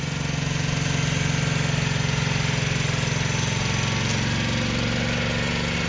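Small engine of a ride-on backyard miniature locomotive running steadily as it hauls a loaded firewood car, a steady hum that drops a little in level about a third of half a second in.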